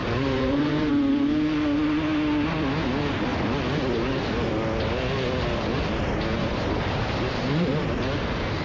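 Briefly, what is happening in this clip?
Honda CR250R two-stroke single-cylinder motocross engine under riding load.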